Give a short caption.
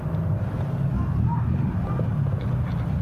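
Road traffic with a steady low rumble of vehicles.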